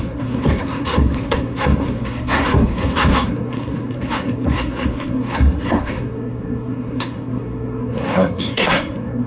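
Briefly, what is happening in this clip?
A sharp chef's knife sawing through the hard crust of a sourdough loaf on a wooden cutting board: irregular crunching and cracking strokes.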